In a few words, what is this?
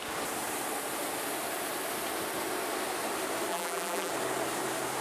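spray can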